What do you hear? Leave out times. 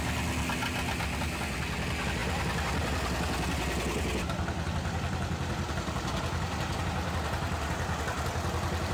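Antique farm tractors running at low speed as they drive slowly past one after another, with the low rhythmic beat of John Deere two-cylinder engines.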